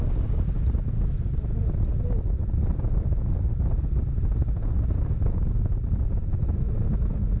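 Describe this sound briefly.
Wind rushing and buffeting the microphone on a motorcycle riding at road speed: a loud, steady, low rush.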